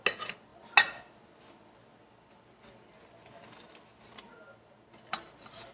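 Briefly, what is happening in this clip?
Stainless steel kitchen tongs clinking against a glass baking dish as fried breaded chicken cutlets are laid in: scattered sharp clinks.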